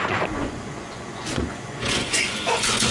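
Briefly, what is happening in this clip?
People's voices over a run of short knocks and scuffles as a startled house cat jumps and scrambles across the floor.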